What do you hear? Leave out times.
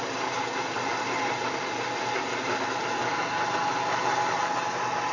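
Small electric-motor-driven flat-die feed pellet mill running steadily under load while pressing feed mash into pellets.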